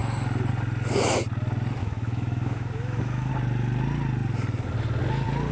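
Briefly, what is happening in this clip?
Motorcycle engine running at low, fairly steady revs as the bike is ridden slowly over a stony, wet track.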